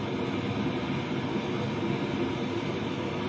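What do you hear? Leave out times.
Ulunthu vadas deep-frying in a kadai of hot oil over a gas burner: a loud, steady sizzle and roar that neither rises nor falls.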